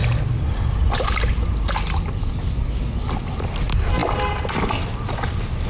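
Wet mud and water sloshing and squelching as a slippery fish is pulled out and gripped by hand, with several short, sharp wet slaps and clicks over a steady low rumble.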